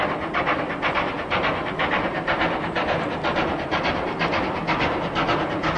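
Approaching steam locomotive working under steam, its exhaust beats coming as a rapid, even chuffing.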